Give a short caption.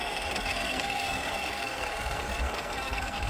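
MN78 Jeep Cherokee RC crawler's 280 brushed electric motor and gearbox whining as it drives over grass and leaves, the pitch rising and falling a little with throttle.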